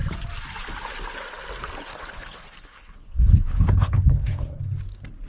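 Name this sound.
water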